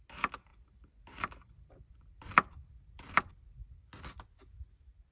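Sharp knocks or taps from cooking utensils being handled, five main strokes about a second apart with a few fainter ones between.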